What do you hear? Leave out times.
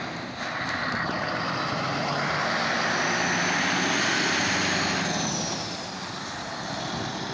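Scania heavy truck engine running as the truck pulls through at low speed.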